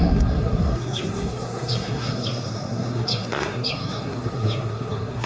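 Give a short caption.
Birds chirping.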